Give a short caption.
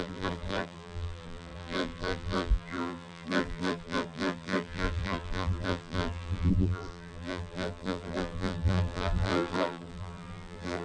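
Mature coconut being grated by hand on a traditional Samoan wooden scraper stool.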